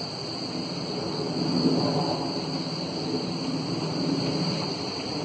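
A distant helicopter's low rumble, swelling about one and a half seconds in, under a steady high insect trill.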